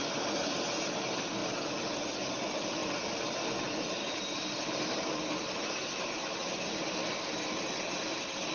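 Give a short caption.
Boeing 747 jet engine running on the ground during its first run after an engine change: a steady, loud rush with a high whine that slowly rises in pitch.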